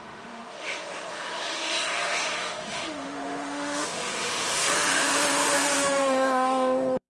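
BMW E36 rally car approaching at speed, its engine note growing louder and stepping in pitch a few times as it nears, then going past close by. The sound cuts off suddenly near the end.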